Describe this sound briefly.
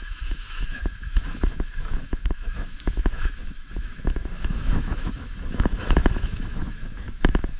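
Skis sliding and scraping over packed snow on a piste, with wind rumbling on the microphone.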